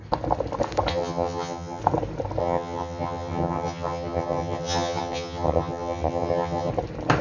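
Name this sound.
boiling pot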